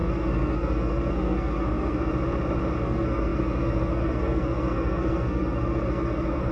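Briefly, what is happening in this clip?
Z-37A Čmelák's nine-cylinder radial engine and propeller running at a steady drone in low-level flight, heard inside the cockpit together with the rush of airflow.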